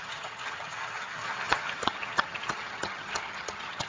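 Audience applauding: a steady patter of clapping, with a few louder single claps standing out from about halfway through.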